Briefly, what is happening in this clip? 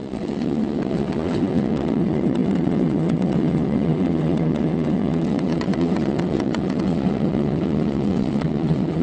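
Cabin noise of an Airbus A320 airliner on its landing roll: a loud, steady roar of the engines and the rumble of the wheels on the runway.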